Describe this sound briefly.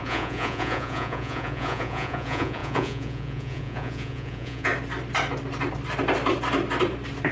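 Hand tools clicking and knocking on metal as the cowl hood's bolts are tightened, over a steady low hum.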